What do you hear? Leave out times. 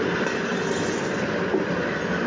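Electric peanut butter grinding mill running with a loud, steady mechanical rattle, as peanuts are poured into its stainless-steel hopper and fed to the grinder.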